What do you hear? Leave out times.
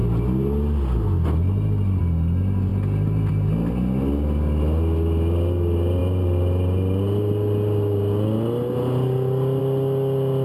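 Rock-crawler buggy's engine revving up and down in repeated throttle bursts as it works over the boulders.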